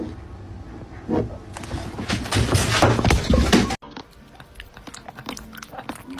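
A cat lapping water from the bottom of a tall beer glass with its head inside it: a quick run of loud wet clicks and knocks, about five a second, that stops abruptly. Then fainter scattered clicks as a cat licks and bites at the neck of a plastic bottle.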